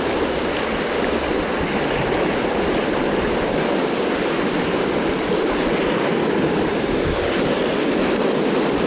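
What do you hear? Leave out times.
Fast water rushing steadily through the concrete aqueduct channel.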